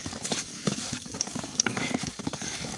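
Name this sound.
footsteps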